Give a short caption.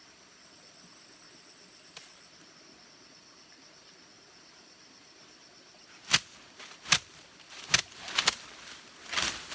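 Leaves rustling and a few small snaps as leafy branches are broken off.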